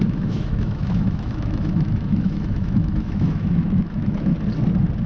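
Boat motor running steadily as the boat cruises, a low rumble with no change in speed.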